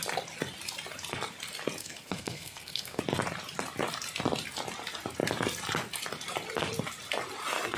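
Rain falling, with many irregular sharp taps of drops striking close to the microphone.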